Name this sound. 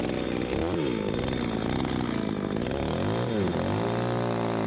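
chainsaw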